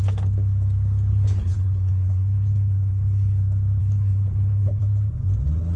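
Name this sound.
car engine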